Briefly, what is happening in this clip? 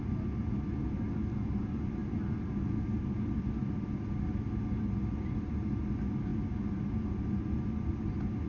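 Airliner cabin noise while taxiing: the jet engines at idle give a steady low rumble, with two faint steady whine tones above it.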